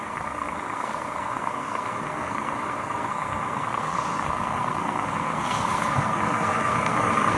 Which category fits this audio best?
Sound effects > Vehicles